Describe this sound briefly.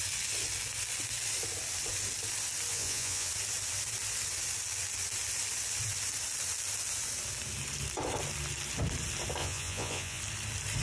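Chopped vegetables sizzling in oil in a frying pan, stirred with a spatula.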